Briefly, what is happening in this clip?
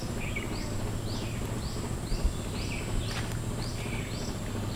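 Outdoor ambience.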